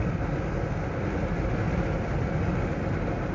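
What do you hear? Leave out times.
Steady road and engine noise inside a car's cabin while driving down a highway.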